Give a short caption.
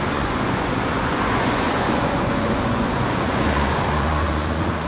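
Road traffic at a roundabout: diesel lorries and cars passing, the lorry engines rumbling as they pull round.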